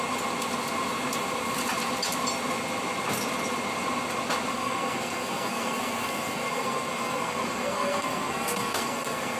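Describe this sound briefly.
Steady hum inside a Boeing 747-400 cabin, a mechanical drone carrying several steady tones.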